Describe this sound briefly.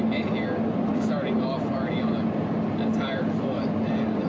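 A man talking over the steady drone of a car's engine and tyres, heard from inside the cabin while driving.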